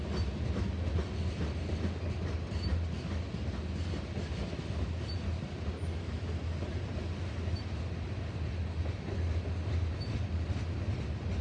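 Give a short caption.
Long freight train of tank cars rolling slowly past upgrade, steel wheels clicking over the rail joints over a steady low rumble.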